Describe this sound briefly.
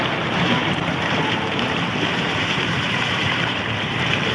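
Decorative fountain jets splashing down into a pool: a steady rush of falling water.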